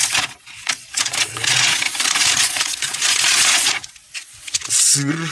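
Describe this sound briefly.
Paper grocery bag and plastic food wrappers rustling and crinkling as a hand rummages in the bag and pulls out a packet.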